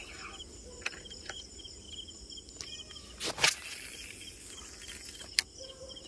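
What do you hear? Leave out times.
Outdoor insect chorus: a steady high buzzing with rapid chirping.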